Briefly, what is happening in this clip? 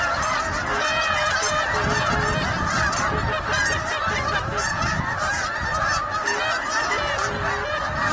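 A large flock of Canada geese honking, many birds calling at once in a continuous chorus.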